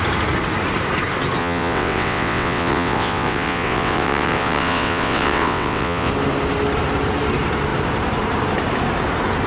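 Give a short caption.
Steady road traffic running close by, with horns sounding now and then.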